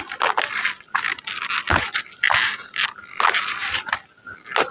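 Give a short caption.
Crisp outer leaves being snapped and torn off a cabbage head by hand: scattered sharp cracks with short crunching, tearing runs.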